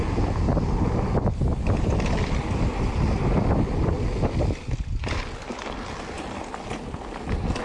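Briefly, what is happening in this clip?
Wind buffeting the microphone and mountain-bike tyres crunching over loose gravel on a fast descent, with scattered clicks and rattles from the bike.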